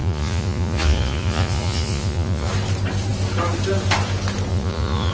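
Whole roast lamb being torn apart by gloved hands: soft tearing and a few light clicks as meat and skin come away. Under it runs a steady low electrical hum.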